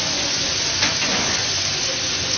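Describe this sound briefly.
Marinated chicken skewers sizzling steadily on a hot cast grill pan over high heat.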